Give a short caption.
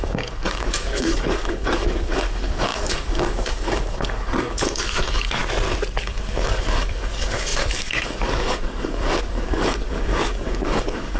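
Shaved ice coated in matcha green tea powder being bitten and chewed close to the microphone: a dense, continuous run of crunches.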